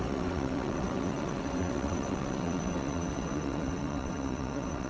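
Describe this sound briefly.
A South Western Railway Desiro electric multiple unit standing at the platform, its onboard equipment humming steadily with a constant low drone and a faint high whine.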